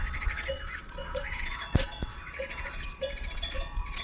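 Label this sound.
cowbell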